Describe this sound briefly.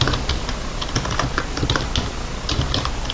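Typing on a computer keyboard.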